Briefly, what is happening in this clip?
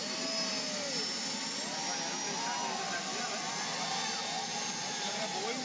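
The MTT Y2K turbine superbike's Rolls-Royce gas-turbine engine running steadily: a rushing roar with several high, steady whining tones over it, and crowd voices around it.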